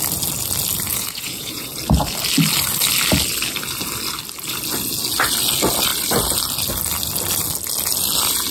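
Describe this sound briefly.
Water sprinkling from a plastic watering can's rose onto potting soil and plant stems: a steady splashing patter with a few sharper drips and splashes.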